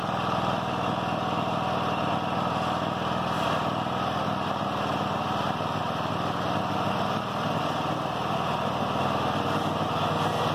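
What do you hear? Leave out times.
Toro riding lawn mower's 22-horsepower Kohler 7000 series V-twin engine running steadily as the mower is driven along.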